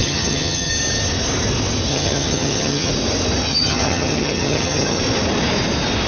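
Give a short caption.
Double-stack intermodal well cars rolling past close by: a loud, steady rumble of steel wheels on rail, with thin high-pitched squeal from the wheels.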